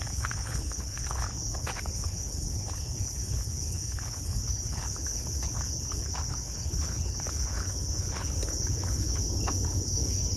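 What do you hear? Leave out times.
A steady, high-pitched insect chorus shrilling without a break.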